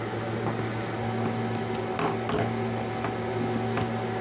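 Hand screwdriver working the front-cover screws of a Mecpow X4 Pro laser engraver: two sharp clicks a little past halfway and a few lighter ticks, over a steady low hum.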